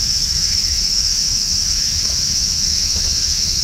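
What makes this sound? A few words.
insects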